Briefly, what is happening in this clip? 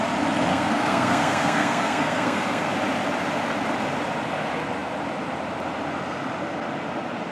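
Fire department aerial ladder truck pulling away on an emergency response, its engine and road noise fading steadily as it drives off.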